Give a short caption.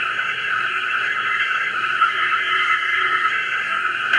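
Shortwave receiver audio from a Yaesu FRG-7 tuned to an HF weather-fax transmission. It is a steady band of hiss with a faint steady tone, the fax signal lying weak, well in the noise, because propagation is very marginal.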